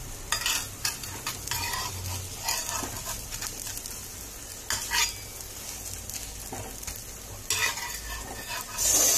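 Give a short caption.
Metal spatula scraping and tapping against a non-stick frying pan as an egg omelette is folded and shaped, several sharp strokes over the faint, steady sizzle of the omelette frying.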